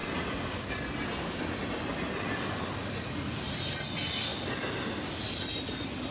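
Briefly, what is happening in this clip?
Double-stack intermodal freight train passing close by at speed.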